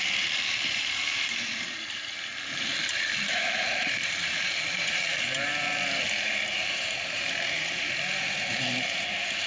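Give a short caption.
Electric sheep-shearing handpieces running with a steady high buzz and scattered sharp clicks as they cut through fleece.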